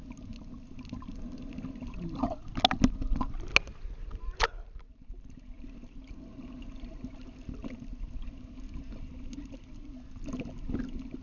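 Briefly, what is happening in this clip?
Underwater sound from a camera held under the sea while snorkeling.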